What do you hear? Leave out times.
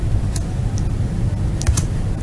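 Typing on a computer keyboard: irregular key clicks in short runs of a few strokes, with brief pauses between them.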